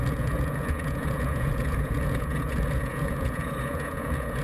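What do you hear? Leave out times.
Loud, steady rush of wind buffeting and rattling picked up by a camera mounted on a mountain bike descending a rocky dirt track, with the bike jolting over stones throughout.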